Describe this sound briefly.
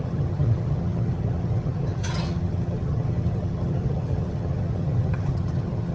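A steady low kitchen hum.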